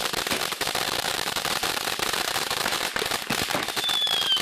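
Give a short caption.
Consumer ground firework spraying sparks with a steady hiss and rapid crackling pops throughout.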